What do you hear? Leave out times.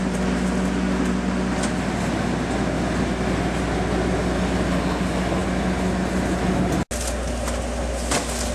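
Truck engine idling steadily, with scattered knocks from boxes being handled.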